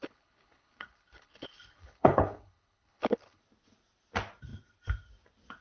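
Wooden rolling pin knocking and rolling on a wooden worktop as hands press and roll out puff pastry scraps: a handful of separate thuds, the loudest about one and a half seconds in.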